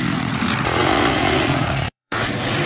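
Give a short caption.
Motocross dirt bike engines revving hard, their pitch rising and falling over and over as the bikes accelerate, jump and pass.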